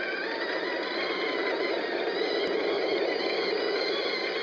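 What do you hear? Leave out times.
True Heroes 1/16-scale M1A1 Abrams RC toy tank running on pavement.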